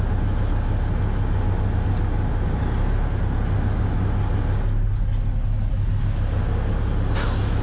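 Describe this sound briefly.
Dump truck's diesel engine running steadily.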